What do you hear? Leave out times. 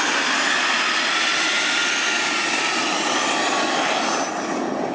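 Radio-controlled jet model's small turbine engine running with a steady high whine.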